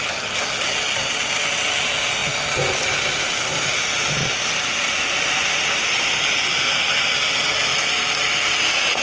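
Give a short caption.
Battery-operated Charlie Weaver Bartender tin toy running, its motor and gear train whirring steadily.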